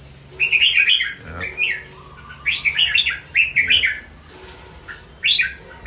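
Young red-whiskered bulbuls in covered cages chirping in short, bright bursts, about one every second.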